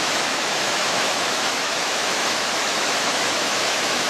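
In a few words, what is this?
waterfall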